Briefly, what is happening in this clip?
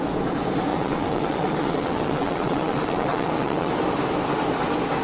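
Diesel locomotive's engine idling close by: a steady, even hum.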